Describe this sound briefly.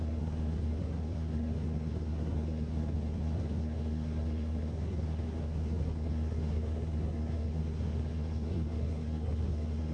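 Cockpit noise of a Mooney M20J 201 in flight: its four-cylinder Lycoming IO-360 engine and propeller drone steadily. The drone holds a deep hum with several steady tones above it, unchanged throughout.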